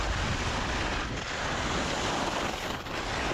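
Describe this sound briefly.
Loud, steady rush of wind on the microphone during a downhill ski run, with skis running over the snow underneath; it dips briefly a few times.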